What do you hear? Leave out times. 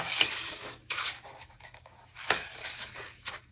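Pages of a paperback colouring book being turned one after another by hand.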